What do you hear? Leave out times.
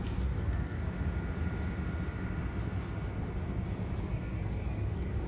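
Wind buffeting the microphone: a steady low rumble.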